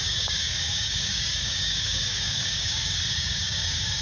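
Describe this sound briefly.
Steady, high-pitched chorus of insects droning without a break, with a low rumble underneath.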